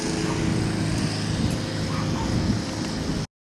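Outdoor street noise led by a motor vehicle's engine running, a steady low rumble with faint steady tones, which cuts off suddenly about three and a half seconds in.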